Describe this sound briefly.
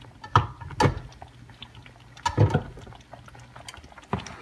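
Thick red chili sauce heating on high in a frying pan.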